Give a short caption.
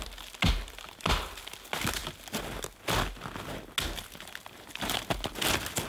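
Small axe chopping branches off a fallen tree, with sharp irregular knocks and cracks of the wood splitting and snapping, and branches rustling between strokes. The wood is frozen and coated in ice.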